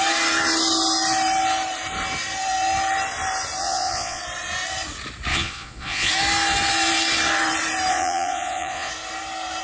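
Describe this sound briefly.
Arrma Infraction 8S brushless electric RC car driving fast on wet asphalt: a high motor and drivetrain whine that rises and falls with the throttle over a hiss, swelling each time the car passes close and fading as it drives away.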